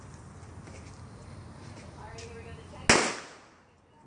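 A single loud firecracker bang about three seconds in, sharp and sudden, with a short ringing decay.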